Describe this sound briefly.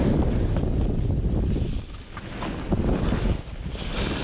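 Wind rushing over the microphone while skiing downhill, with the hiss of skis on snow swelling and easing through the turns.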